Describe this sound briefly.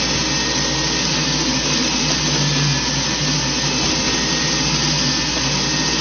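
Rotary handpiece spinning a small rubber wheel against a ring's setting, a steady whirring hiss from the motor and the wheel on the metal.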